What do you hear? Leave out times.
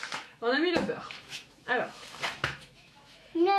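Speech: a young child talking, with the words not made out.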